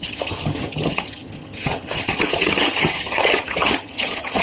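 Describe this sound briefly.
Packing material rustling and crinkling as a cardboard box is unpacked by hand, in irregular bursts of crackles and scrapes.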